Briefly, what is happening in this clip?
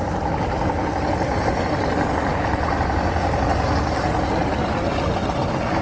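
Outboard motors idling at low speed, a steady low engine hum with no change in pitch.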